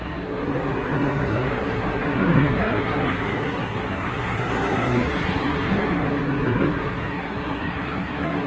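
Road traffic on an urban street: vehicles driving past, a continuous rumble that swells and fades a couple of times.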